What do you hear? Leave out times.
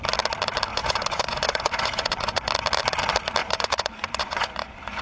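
Mountain bike rolling fast down a gravel and dirt trail: steady tyre rumble over loose stones with constant rattling and clatter from the bike, picked up by a camera mounted on the bike.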